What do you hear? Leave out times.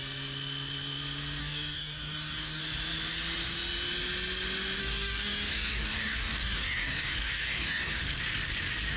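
Honda CBF motorcycle engine running at road speed, rising in pitch several times as it accelerates, with a steady rush of wind noise.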